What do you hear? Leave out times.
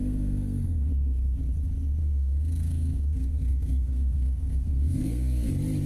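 Peugeot 206 engine with a straight-through exhaust running direct from the manifold, very loud as heard from inside the cabin while driving.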